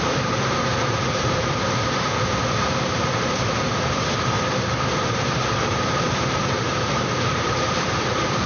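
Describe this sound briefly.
Mustard oil expeller machines running, driven by electric motors through belts and pulleys: a steady, loud mechanical drone with a constant whine over it.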